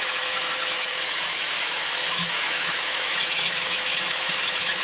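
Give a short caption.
Electric angle grinder running steadily, its disc grinding down the metal notched edge of a tile trowel.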